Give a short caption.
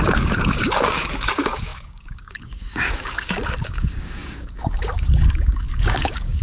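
River water splashing and sloshing, with a low rumble underneath.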